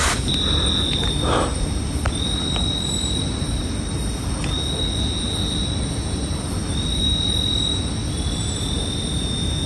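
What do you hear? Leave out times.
Night insects trilling in a steady high-pitched chorus.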